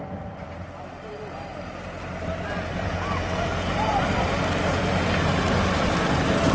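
Small tractor engine running steadily at a low, even pitch, growing louder over the first few seconds and then holding. Faint shouting voices are scattered over it.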